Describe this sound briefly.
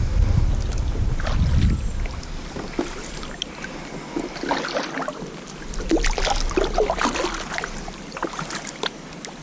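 Kayak being paddled: small splashes and drips of water from the paddle and hull.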